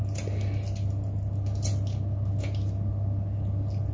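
Kitchen scissors snipping raw chicken wing meat away from the bone while deboning: a few quiet, separate snips.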